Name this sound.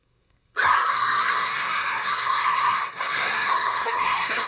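children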